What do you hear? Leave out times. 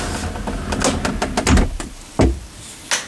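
Scattered sharp knocks and clicks of things being handled.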